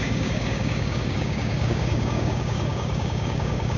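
Stationary engine powering a homemade bandsaw mill, idling with a steady low pulse while no log is being cut.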